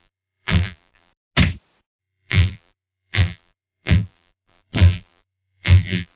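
A paint-soaked fabric flogger slapped down onto a painted board, about one slap a second, eight times, the last one doubled.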